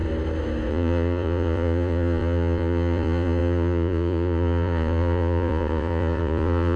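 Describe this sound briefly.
Race car engine running hard on an oval.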